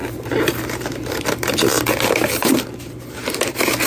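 Action-figure packaging being pulled apart by hand: a cardboard card back and a clear plastic blister crinkling, tearing and clicking in irregular bursts, with a short lull about two and a half seconds in.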